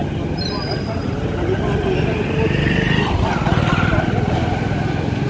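A motorbike engine running close by, growing louder in the middle, with indistinct voices of people talking over the street noise.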